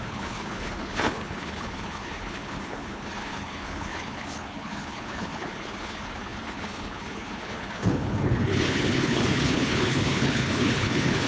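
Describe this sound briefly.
Roasted peanuts tumbling in a rotating drum roaster and pouring out of its mouth into a sack.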